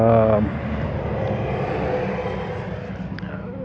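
Traffic noise from a vehicle going by on the road, swelling through the middle and fading near the end, after a brief spoken sound at the very start.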